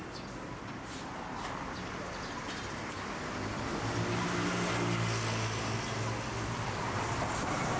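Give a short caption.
Road traffic running steadily.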